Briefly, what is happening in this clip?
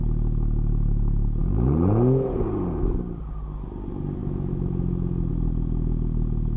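2016 BMW 435i xDrive's N55 turbocharged inline-six idling cold through an M Performance exhaust.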